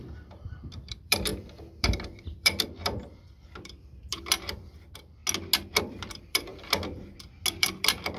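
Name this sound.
wrench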